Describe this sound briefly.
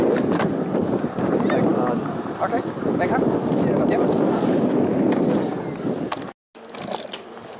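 BMX bike tyres rolling on skatepark concrete, with a few sharp knocks of bikes landing and hitting ramp edges, over people talking in the background.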